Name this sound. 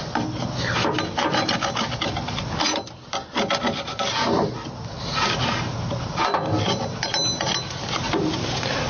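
scraping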